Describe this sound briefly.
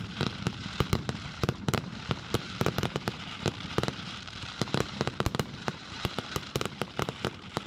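Aerial fireworks shells bursting in a rapid, unbroken barrage.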